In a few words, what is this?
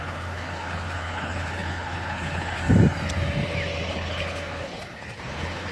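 engine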